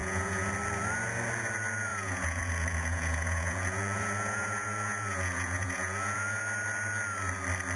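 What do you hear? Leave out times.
Quadcopter's electric motors and propellers whining, heard from the camera on board.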